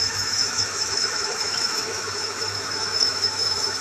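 Steady running of a workshop machine: a low constant hum under a high, even whine that does not change.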